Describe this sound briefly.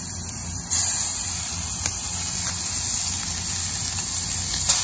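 Seasoned gar fillets sizzling in hot oil in a small camping pan over a campfire.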